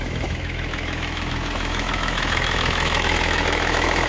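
BMW M57 inline-six diesel idling steadily, getting a little louder toward the end. Its crankshaft pulley vibration damper has failed: the engine turns but the belt-driven ancillaries don't.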